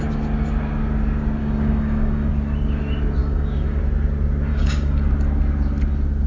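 Steady low mechanical hum, with a few short faint bird chirps and a single light click about four and a half seconds in.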